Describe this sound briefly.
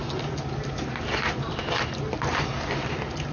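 A raccoon eating and licking soft food off a hand-held paper plate: faint wet licking and smacking sounds.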